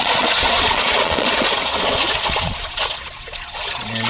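Shallow pond water splashing and sloshing as a fishing net is hauled and shaken by hand, starting suddenly, loudest for the first couple of seconds, then easing off.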